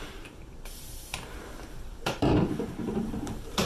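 Handling noise from a makeup brush and eyeshadow palette: a few scattered light clicks and taps, the loudest a small knock about halfway through.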